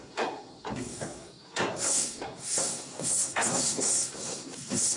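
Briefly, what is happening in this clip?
John Deere Model D engine being turned over by hand at its flywheel, not yet firing.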